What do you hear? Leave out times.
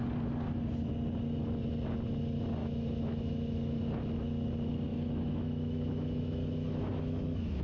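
Motorcycle engine running under way.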